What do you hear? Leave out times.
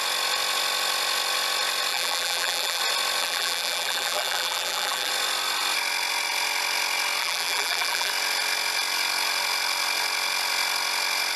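Portable mini air compressor running steadily with a buzzing whine as it pumps air into a car tyre through its hose, the pressure rising.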